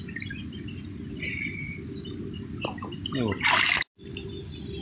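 Water splashing and dripping as a fishing net with caught fish is hauled up out of a river by hand, the biggest splash about three and a half seconds in, just before the sound cuts out for a moment. Birds chirp throughout over a steady low background noise.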